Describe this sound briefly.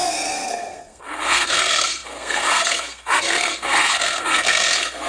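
Giant anteater calls: one cry that rises and falls in pitch.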